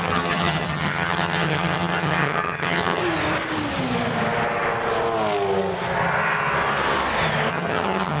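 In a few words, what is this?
race car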